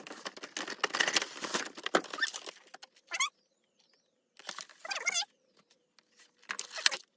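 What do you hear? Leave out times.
Toy packaging being opened by hand: cardboard and plastic crinkling, rustling and tearing in stop-start bursts with short gaps between them.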